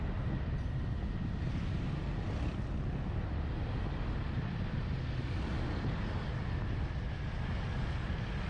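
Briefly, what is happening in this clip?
Steady wind buffeting on an action camera's microphone as it moves through street traffic, over road noise and the engines of passing motorbikes and cars.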